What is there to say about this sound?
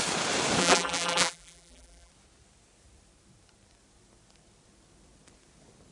Match Burn 1
Recording of a match being burnt using an Octava MK12 through a DBX 586 Tube preamp
match, lightup, matches, Burning, light, 420, fire